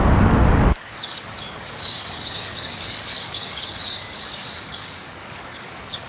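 A car's passing rush fading down the road, cut off abruptly about a second in. Then faint birdsong follows: small birds giving short high chirps and a trill.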